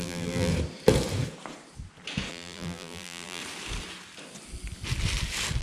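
Box-opening noises: packing tape on a cardboard box slit with a utility knife and the cardboard flaps pulled open, with a sharp snap about half a second in. Near the end, plastic and bubble wrap rustle as a wrapped part is handled.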